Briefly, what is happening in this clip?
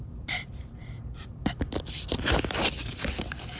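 Close handling noises: rustling, scraping and small clicks as a coin pendant and its card are handled near the microphone.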